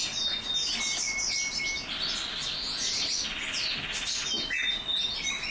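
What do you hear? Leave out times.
Songbirds chirping and singing: a steady run of quick high chirps mixed with short trills and held whistled notes.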